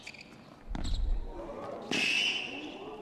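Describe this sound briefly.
Tennis rally on a hard court.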